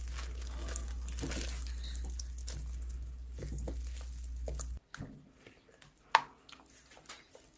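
Silicone spatula stirring thick hot-process soap batter in a slow-cooker crock: soft, irregular squishing and scraping over a low steady hum. The hum cuts off suddenly about two-thirds of the way through, and a single sharp click follows a little later.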